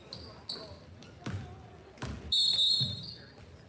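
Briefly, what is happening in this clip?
Basketball dribbling on a hardwood gym floor, with sneakers squeaking and players and spectators calling out.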